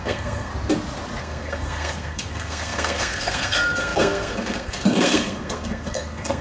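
Small clicks and clinks of hands handling wiring and clipping an alligator-clip test lead onto a connector under a pinball playfield, with a louder clack just past four and a half seconds in.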